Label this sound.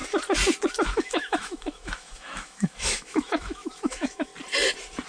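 laughter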